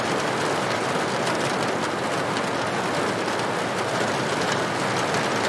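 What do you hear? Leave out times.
Steady rain falling on a tin roof, an even, unbroken patter.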